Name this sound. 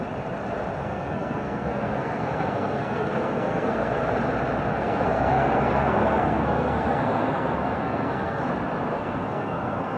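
truck engine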